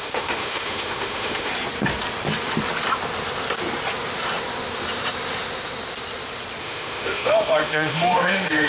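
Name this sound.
insect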